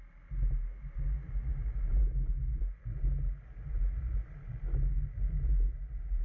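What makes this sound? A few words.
rumble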